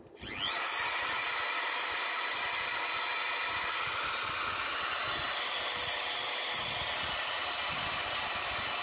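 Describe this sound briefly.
Makita RT0700 compact trimmer's brushed motor (armature and field) in a test run after repair: a sharp click.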